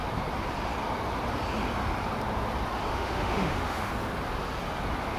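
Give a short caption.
Outdoor stream-side ambience: a steady rush of flowing water and wind on the microphone.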